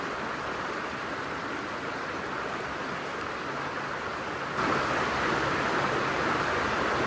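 Steady rush of a freestone creek's flowing water, turning suddenly louder about two-thirds of the way through.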